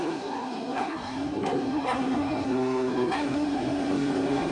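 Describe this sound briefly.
Kawasaki Ninja H2R's supercharged inline-four running hard on a rolling-road dyno.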